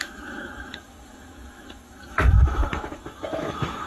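A few faint clicks, then a louder low thump about two and a half seconds in, followed by faint rustling: handling sounds as the camera is swung from the desk up to the ceiling.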